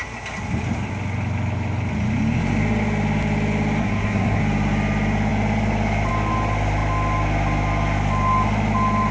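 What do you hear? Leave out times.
Ammann AV20-2 tandem roller's diesel engine running.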